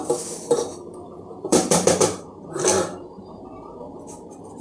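Aluminium cake tin knocking and clinking against a steel wire cooling rack as it is turned upside down to release the cake, with a quick run of sharp knocks about two seconds in.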